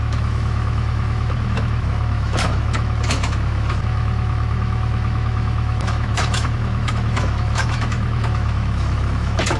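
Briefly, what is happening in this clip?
Heavy equipment engine running with a steady low rumble that shifts abruptly a few times.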